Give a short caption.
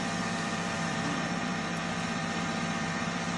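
A 5 HP stoneless atta chakki (pulveriser flour mill) running steadily: a constant machine hum with several steady tones that holds level throughout.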